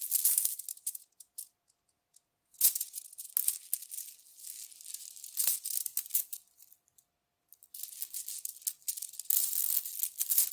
Sound effects > Objects / House appliances
A string of manipulated beads. This sound can be used to recite the rosary or even to go to market, gently waving a bag of beads. * No background noise. * No reverb nor echo. * Clean sound, close range. Recorded with Iphone or Thomann micro t.bone SC 420.